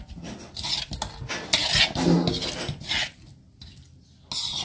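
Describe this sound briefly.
Pieces of grilled chicken being handled and set down on a plastic plate, with more taken from a pan: irregular clicks, knocks and light clatter of food and dishes.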